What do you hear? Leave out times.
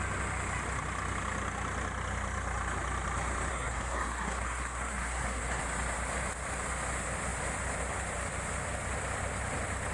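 Diesel tractor engine running steadily, powering a paddy threshing machine.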